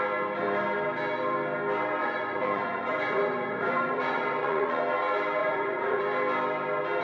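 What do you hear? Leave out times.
Several church tower bells ringing together in a continuous overlapping peal, the strikes coming in quick succession.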